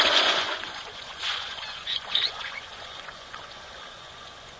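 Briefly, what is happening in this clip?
Water splashing as an African elephant drinking at a waterhole lets water fall from its trunk.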